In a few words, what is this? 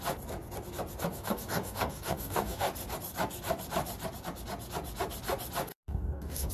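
razor scraper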